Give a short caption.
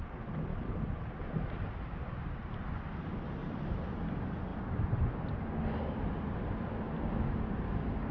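Steady wind rush and low rumble on the microphone of a camera riding on a moving bicycle, with the tyres rolling over wet pavement.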